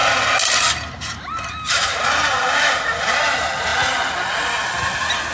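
A single loud metallic clank about half a second in, as a playground zip line's trolley hits the end of its cable. Children's voices carry faintly in the distance.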